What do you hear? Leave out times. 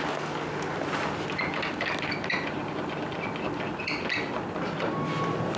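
Flohr-Otis traction elevator car: a few sharp clicks of its push buttons being pressed over a low hum.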